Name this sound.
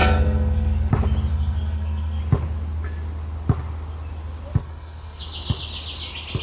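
basketball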